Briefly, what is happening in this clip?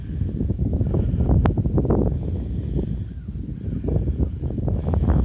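Wind rumbling on the phone's microphone.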